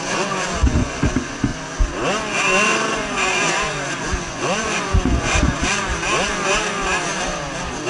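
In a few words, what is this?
motorcycle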